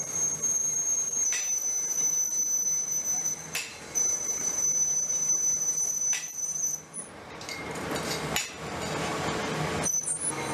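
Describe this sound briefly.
Metal lathe turning a forged steel flange: the cutting tool shearing the steel gives a steady high-pitched squealing whine over the machine's running noise, with a few sharp clicks.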